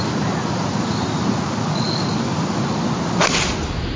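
Golf iron striking a ball off the turf: one sharp crack about three seconds in, over a steady outdoor hiss.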